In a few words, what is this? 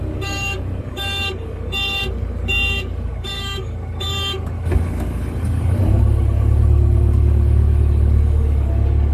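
backhoe loader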